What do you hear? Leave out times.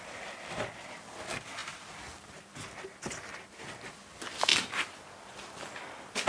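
Gloved hands pushing and fitting mineral-wool insulation slabs between timber studs: irregular soft rustles and knocks.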